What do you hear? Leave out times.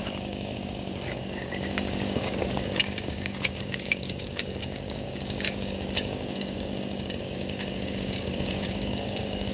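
A chainsaw idles faintly with scattered clicks.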